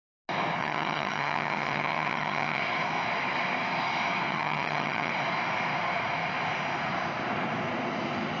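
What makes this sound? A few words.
jet engine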